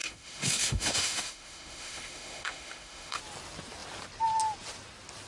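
A sharp click, then a short rushing burst ending in a deep thump as the radio-controlled eagle trap is fired. Two more sharp clicks follow. Near the end, a bird gives short whistled calls, each falling slightly in pitch, about a second apart.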